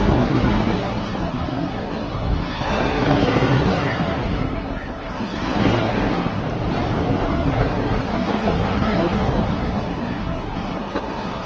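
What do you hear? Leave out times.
Baltic Sea surf breaking and washing onto a sandy beach.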